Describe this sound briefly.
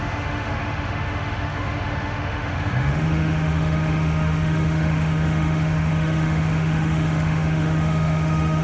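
Heavy diesel engines of a concrete pump truck and mixer truck running steadily.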